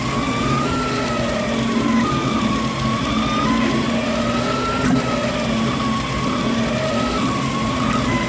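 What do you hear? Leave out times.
Delta 3D printer printing, its stepper motors whining in a tone that rises and falls smoothly over and over as the print head traces its path, over a steady hum. A few sharp clicks stand out.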